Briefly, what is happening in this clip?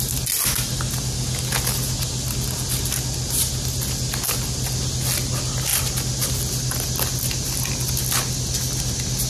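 Hook-and-loop Velcro strap being handled and threaded through a plastic harness saddle: short rasping rips and small clicks.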